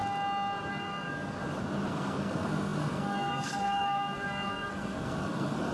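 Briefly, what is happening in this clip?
CNC milling machine roughing aluminium with a 16 mm four-flute end mill at 12,000 rpm.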